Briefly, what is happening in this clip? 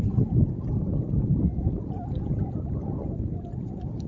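Wind buffeting the microphone in gusts, a low rumble that swells and drops, over small waves lapping against the shoreline rocks.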